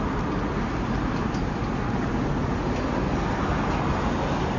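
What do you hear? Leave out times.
2005 BMW 745Li's V8 running, heard as a steady, even rushing noise with no rise or fall in pitch.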